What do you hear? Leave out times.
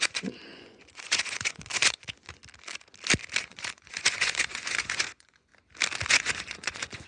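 GAN 11 M Pro magnetic 3x3 speedcube being turned by hand: rapid clicking and clacking of its layers in runs of moves, with short pauses between them.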